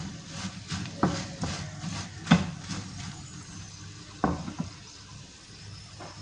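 Potato fries sizzling in oil in a non-stick frying pan while a metal spatula stirs them, knocking and scraping against the pan. The knocks come thick and fast for the first three seconds, then a few more, over a steady sizzle.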